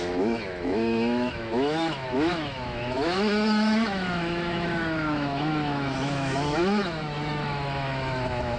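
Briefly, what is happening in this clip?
Kawasaki KX65 two-stroke motocross bike engine revving hard, its pitch climbing and dropping back again and again as the throttle is worked.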